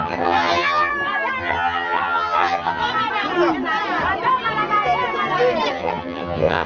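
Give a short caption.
A group of people talking over one another: lively, overlapping chatter of several voices, with no pause.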